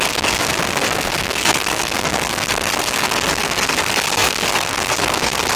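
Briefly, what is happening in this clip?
Motorcycle running along a winding road, its engine under a steady rush of wind on the camera microphone. The sound is harsh and distorted because the camera's recording level was set a little too high.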